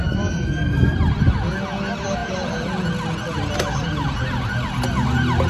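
An emergency vehicle's siren over busy road traffic, slowly rising in pitch at first and then sweeping rapidly up and down.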